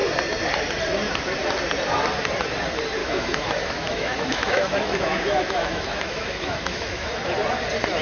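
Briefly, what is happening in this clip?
Speech only: people talking continuously, with no other distinct sound standing out.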